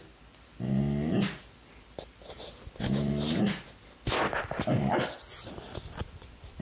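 Springer spaniel "talking": two low, drawn-out grumbling vocalizations, each under a second and about two seconds apart, followed by a few short, sharp noises from the dog.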